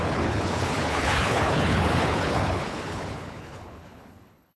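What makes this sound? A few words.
ambient noise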